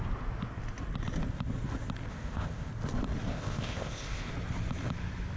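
Wind buffeting the microphone as a steady low rumble, with scattered light knocks and rustles.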